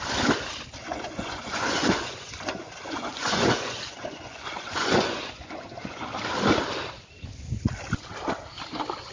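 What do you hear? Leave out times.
Muddy water being bailed out of a shallow pool with an aluminium basin: repeated splashes of thrown water with sloshing and dripping between.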